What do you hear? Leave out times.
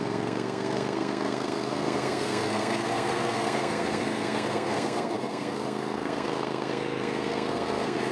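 Christy 7186 FC hovercraft under way: a steady drone of its engines and caged air propeller over a rush of air.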